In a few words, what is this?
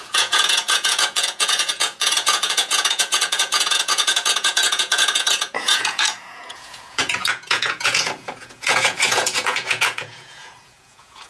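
scrubbing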